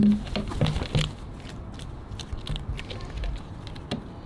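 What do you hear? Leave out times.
Herring gull snatching and gulping a sardine from a hand.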